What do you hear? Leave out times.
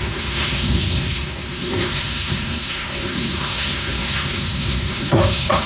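Steady hiss of running water, as from a kitchen tap.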